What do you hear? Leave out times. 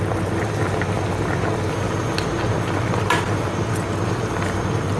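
Broth boiling steadily in an aluminium pot under a fresh load of sliced eggplant, a low even bubbling hiss.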